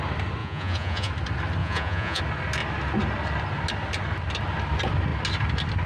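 Small wrench clicking against the alternator's output terminal nut as it is tightened: a handful of sharp, irregular metal clicks over a steady low mechanical hum.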